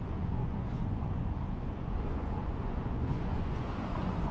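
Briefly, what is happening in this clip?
Steady city street traffic noise of passing cars.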